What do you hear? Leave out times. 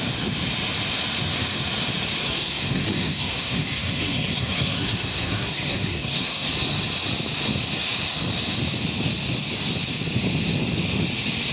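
The twin model jet turbines of a Skymaster A-10 running with a steady high whine over a rushing roar.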